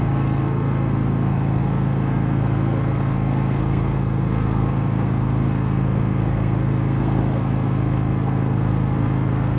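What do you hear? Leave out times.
Motorcycle engine running at a steady cruising speed on the highway, a constant low drone with road and wind noise and no change in pitch.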